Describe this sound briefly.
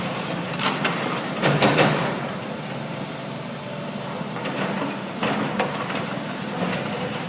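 Hydraulic excavators working a pile of brick demolition rubble: engines running steadily, with irregular scrapes and crashes as rubble is scooped and dropped.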